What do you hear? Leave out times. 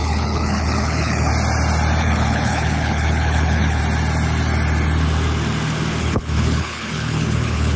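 Compact tractor's diesel engine running steadily under load while the trailed air-blast sprayer's blower fan rushes air, a loud even hiss over the engine's low hum.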